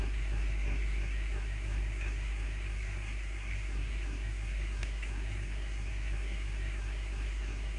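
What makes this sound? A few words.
hum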